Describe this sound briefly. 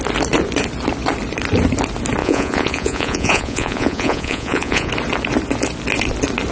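Close-miked mouth sounds of chewing a spoonful of baked avocado with egg and bacon, the mouth closed.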